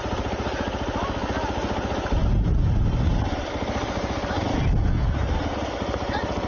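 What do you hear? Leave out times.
Motorcycle engine running at low revs as the bike creeps along at walking pace.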